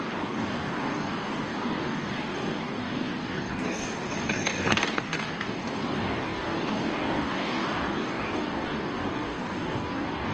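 A train running past, a steady rumble with a brief burst of clattering and thin high squeaks about five seconds in.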